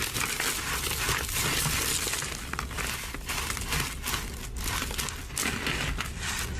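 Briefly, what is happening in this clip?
Reformed gym chalk, dyed and mixed with glitter, crunching and crumbling as a bare hand squeezes and crushes it: a dense crackle of small snaps with powder sifting.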